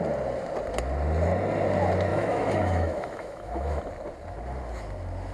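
Nissan Patrol's engine revving under load as the 4x4 crawls over roots and mud. The engine climbs in pitch and holds high, eases off about three seconds in, then picks up again.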